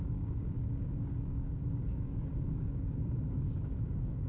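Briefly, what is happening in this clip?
Steady cabin noise inside a Boeing 737 MAX 8 in flight: an even low rumble with a faint steady hum.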